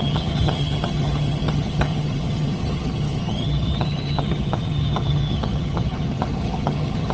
United States Minor Outlying Islands - Laysan albatross soundscape ...
Sand Island ... Midway Atoll ... soundscape with laysan albatross ... canaries ... white terns ... black noddy ... Sony ECM 959 one point stereo mic to Sony minidisk ... background noise ...
25 December 1997, 10:50